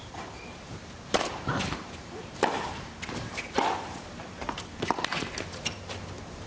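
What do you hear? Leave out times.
Tennis rally.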